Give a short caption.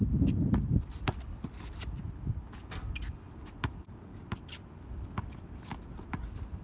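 Sounds of a one-on-one basketball game on an outdoor court: the ball bouncing and sneakers scuffing on the court surface.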